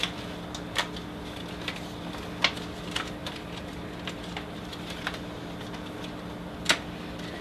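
Scattered light clicks and taps of 70mm film and the metal sprocket, rollers and shoe of a Norelco DP70 projector being handled as the film is threaded by hand onto a sprocket, over a steady low hum. The two sharpest clicks come about two and a half seconds in and near the end.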